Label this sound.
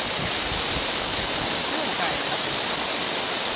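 waterfall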